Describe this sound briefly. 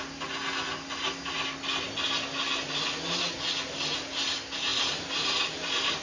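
A large wood lathe running with a steady motor hum while a cloth-held pad is pressed by hand against the spinning wooden workpiece, giving a pulsing, rasping rub as the wood is sanded smooth.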